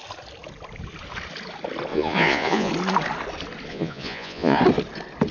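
Paddles dipping and splashing as a tandem sit-on-top kayak is paddled on open sea, with water washing along the plastic hull and wind on the microphone.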